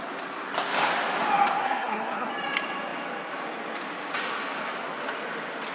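Ice hockey play in a large arena: sharp knocks of sticks and puck against each other and the boards, over a steady noisy background from skates on the ice, with short shouts from the players.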